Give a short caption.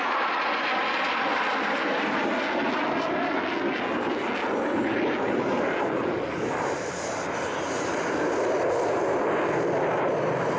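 Jet engines of two Thunderbirds F-16 Fighting Falcons roaring past low in an opposing solo pass.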